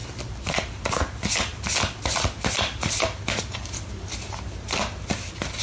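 A deck of tarot cards being shuffled by hand: a run of short, irregular riffles and taps, a few each second.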